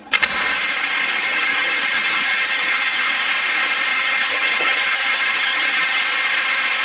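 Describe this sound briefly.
A steady hiss of noise played back over the stage sound system.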